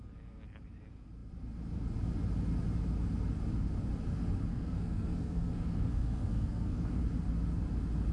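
Jet engines of a Boeing 767-300 heard from a window seat in the cabin during the climb after takeoff: a steady deep rumble with a low hum, getting louder about one and a half seconds in.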